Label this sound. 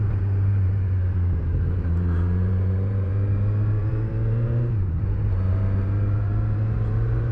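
motorcycle engine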